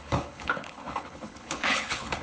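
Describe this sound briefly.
The cardboard box of an iPad Air being handled and opened: a string of rustles, scrapes and taps.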